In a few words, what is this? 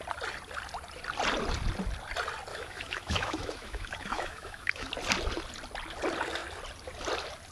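kayak paddle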